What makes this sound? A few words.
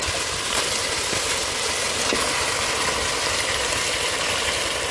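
frying food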